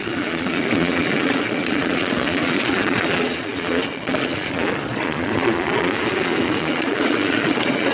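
Transition Spur mountain bike descending a dirt trail at speed: knobby tyres rolling over the dirt as a steady noise, with short clicks and rattles from the bike over bumps.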